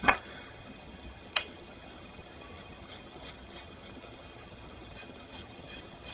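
Sharpie marker drawing on a sheet of felt: faint scratchy strokes from about three seconds in. A short sound comes just after the start, and a sharp click about one and a half seconds in.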